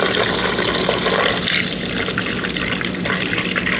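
Evapo-Rust rust remover poured in a steady stream from a gallon jug into a small plastic tray, splashing over a steel brake caliper half as it fills the tray. The splashing gets a little thinner about one and a half seconds in.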